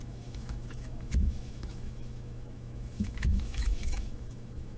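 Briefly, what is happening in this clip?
Select football trading cards being leafed through by hand and laid down on a table.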